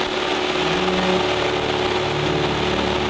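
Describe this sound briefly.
Cessna 172's piston engine and propeller running in flight, a steady drone heard from inside the cabin.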